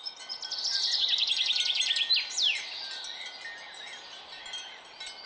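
Wind chime ringing with lingering tones, while a bird sings a fast trill ending in a falling whistle in the first half.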